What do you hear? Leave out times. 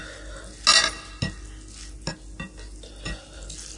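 Close-up eating sounds of people eating rice and mutton curry with their hands: chewing, soft crunching and the squelch of rice being mixed by hand, with small scattered clicks of fingers and food against plates.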